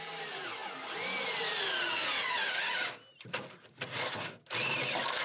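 Cordless drill boring a hole up through the rusty steel underside of a school bus. The motor's pitch slides up and down as the bit bites, running for about three seconds, then in a few short bursts, then running hard again near the end.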